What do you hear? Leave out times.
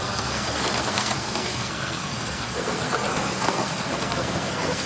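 OO-gauge model train running on the layout's track: a steady whir of its small electric motor and wheels, with a few faint clicks.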